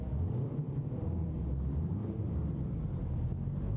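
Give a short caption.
Historic rally car engines running and being revved, their pitch rising and falling repeatedly, with crowd voices around them.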